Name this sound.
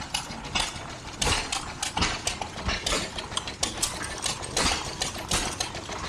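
stationary engine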